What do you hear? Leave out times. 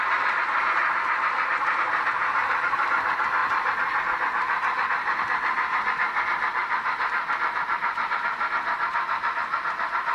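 Sound decoder of an H0 model steam tank locomotive (a Roco BR 86) playing steady steam chuffing with hiss through its small loudspeaker, mixed with the rolling of the model freight train on the track.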